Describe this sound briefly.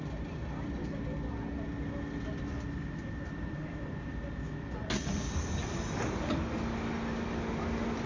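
C651 electric train's traction motor whine falling in pitch as it brakes into the station, holding a steady tone until it stops.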